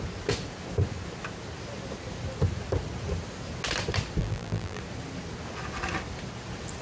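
Scattered clicks and knocks of small objects being handled, with a sharp double click about three and a half seconds in and a short rustling scrape near the end.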